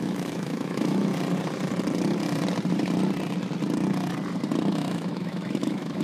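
Several racing riding lawn mowers' small engines running together at speed as they lap a dirt track, a loud, steady drone.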